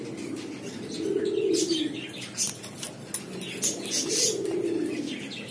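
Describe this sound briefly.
Domestic pigeons cooing in a loft, a steady low warbling chorus, broken by short bursts of wing flapping.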